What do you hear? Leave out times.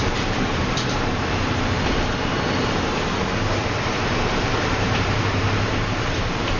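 City bus driving, heard from inside the cabin near the driver: a steady low engine drone that rises and falls, over a constant rush of road and tyre noise, with scattered light rattles and clicks.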